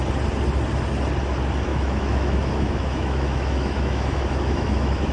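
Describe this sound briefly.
Truck-mounted borewell drilling rig running steadily while drilling: a loud, even engine drone under a continuous rushing hiss.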